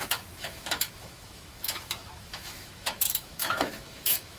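Hand wrench working a 10 mm bolt on a snowblower's engine shroud: a scatter of sharp metallic clicks and clinks, irregularly spaced, some in quick pairs.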